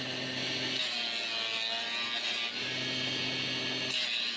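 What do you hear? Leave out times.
Electric motor of a homemade wood-turning (bubut) machine running steadily, as wooden sticks for flag handles are fed one after another through its cutter.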